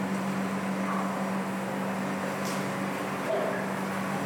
tondatei.de: hamburger hafen rickmer rickmers - maschinenraumatmo
schiff, maschinenraum, motor, tropfen
March 2010